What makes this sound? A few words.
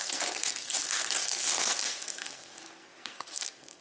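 plastic wrap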